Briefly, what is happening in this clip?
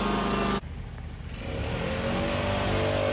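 Small engine of lawn-care equipment running steadily at working speed.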